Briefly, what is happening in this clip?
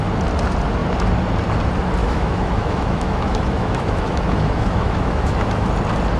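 Steady low rumble of city traffic, with a few faint scattered clicks over it.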